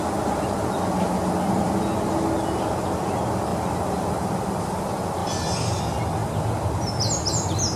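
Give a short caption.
Outdoor ambience: a steady low background noise.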